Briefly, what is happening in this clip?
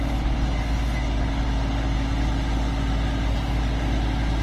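Kubota B2420 compact tractor's three-cylinder diesel engine running steadily while it drives the hydraulic backhoe digging into soil.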